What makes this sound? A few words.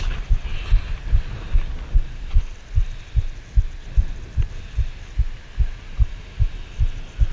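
footsteps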